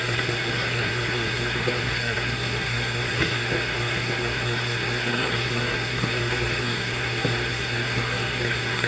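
Centrum Transita Automatic transistor radio on the shortwave band giving only a steady hiss with a low hum as the dial is tuned, picking up no stations or interference. The AM side is not working, which the owner puts down most likely to bad capacitors.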